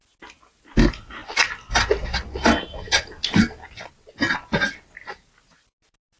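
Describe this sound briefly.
Close-miked eating by hand: wet chewing, lip smacks and mouth clicks, with fingers working rice and pork on metal plates.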